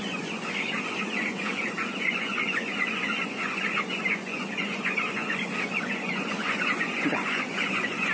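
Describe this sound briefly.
A large flock of 13-day-old broiler chicks peeping and chirping continuously in a dense, overlapping chorus.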